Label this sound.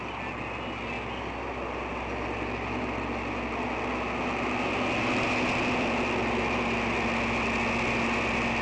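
machine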